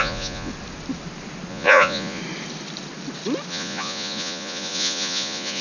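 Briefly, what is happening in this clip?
A beagle barking and baying as it works a rabbit trail.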